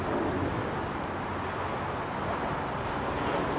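Steady low outdoor rumble and hiss, starting abruptly about a third of half a second in, with no distinct event.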